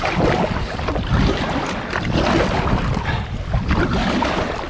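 Kayak paddle blades dipping and splashing through seawater in repeated strokes, with wind buffeting the microphone.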